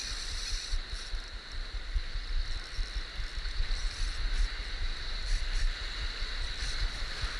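Ocean surf washing over a shallow coral reef and against rocks: a steady rushing of foaming water with an irregular low rumble.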